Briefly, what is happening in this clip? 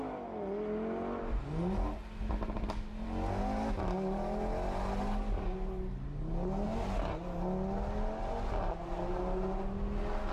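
Audi RS3 8V's turbocharged five-cylinder engine, through an RS sport exhaust with a Milltek bypass pipe, accelerating through the gears. Its note rises again and again and drops at each gear change, with a few sharp cracks.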